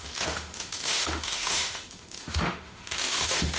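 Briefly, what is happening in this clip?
Clear plastic wrap crinkling and crackling in quick irregular rustles as it is pulled off a plastic toy egg carton, with cardboard packaging tearing and a few dull knocks as the carton is handled.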